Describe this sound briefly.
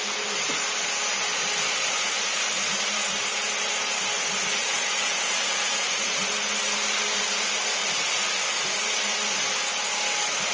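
CNC router spindle running at high speed while its bit cuts grooves into a cedar board: a steady high whine over a continuous rasping cutting noise.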